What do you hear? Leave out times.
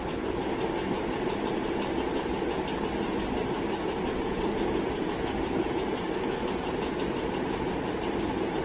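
A steady mechanical hum that runs on without change.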